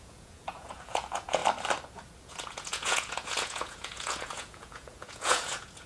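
Packaging crinkling and rustling as small doll accessories are unwrapped by hand, in irregular crackles that are loudest around the middle and again near the end.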